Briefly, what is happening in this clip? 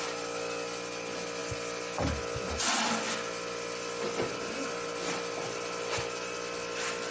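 The vacuum pump of a Hantop portable goat milking machine running with a steady hum.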